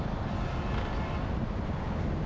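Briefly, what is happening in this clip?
Steady rumble of wind and road noise from a vehicle travelling along a road.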